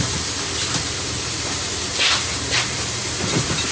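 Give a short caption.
Sirloin steak sizzling steadily in a hot frying pan, held fat side down to render its fat, with a few light knocks from things being handled.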